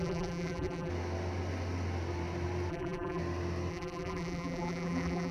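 Large mining haul truck's diesel engine running with a steady low drone.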